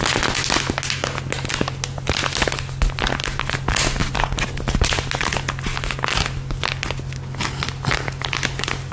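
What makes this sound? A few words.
plastic bag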